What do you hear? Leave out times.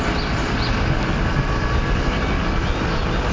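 Steady outdoor street ambience: a low rumble of road traffic mixed with wind on the microphone.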